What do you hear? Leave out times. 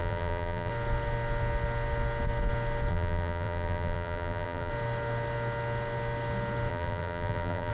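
Steady electrical hum made of several constant tones.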